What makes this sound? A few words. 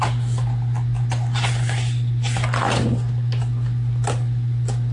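book pages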